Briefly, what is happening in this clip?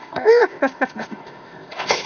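A young man's voice laughing and calling out.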